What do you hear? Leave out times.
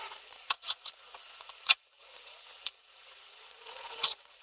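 Hands working plastic zip ties on a small quadcopter frame on a wooden desk: scattered sharp clicks, taps and short plastic scrapes.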